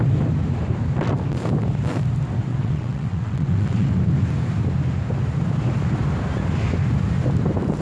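Jet blast from a departing jet with twin rear-mounted engines hitting the microphone as a steady, loud rush of wind, with the engines' roar beneath it and sand blowing.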